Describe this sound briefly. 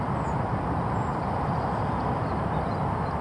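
Steady outdoor background noise: an even hiss with no distinct events, broken only by a few faint, short high chirps.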